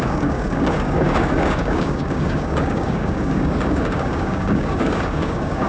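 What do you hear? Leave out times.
Tram running along street track, heard from inside the driver's cab.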